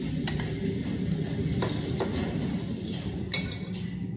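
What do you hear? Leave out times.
Metal fork and spoon clinking and scraping against ceramic plates and bowls while eating rice: a string of sharp, irregular clinks over a steady low background noise.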